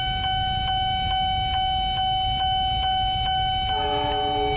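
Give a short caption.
Railway level-crossing warning siren sounding one unbroken high tone over the low rumble of idling motorbikes and cars waiting at the crossing.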